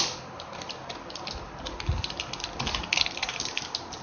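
Irregular small clicks and crackles of something being handled at close range, with a sharp click just after the start, a couple of low bumps about two and three seconds in, and denser crackling after about three seconds.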